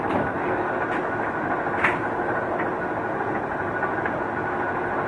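Diesel locomotive engine idling steadily while the passenger train stands still, with a few short clicks, the sharpest about two seconds in.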